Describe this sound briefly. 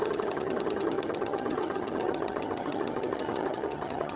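A 12 V DC relay chattering as a square-wave oscillator switches it on and off. It starts as a fast buzz and slows into a rapid run of distinct clicks as the oscillator's frequency is turned down.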